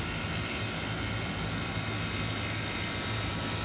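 Walk-in freezer condensing unit running just after restart: the hermetic compressor's steady low hum under the even rush of air from its two condenser fans. The compressor is running again after its thermal overload reset, with head pressure climbing.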